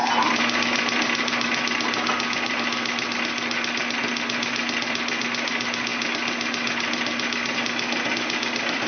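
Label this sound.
metal lathe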